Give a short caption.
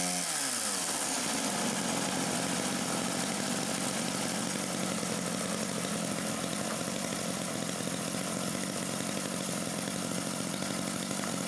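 Combat robot's spinning disc weapon running with a loud, steady buzz.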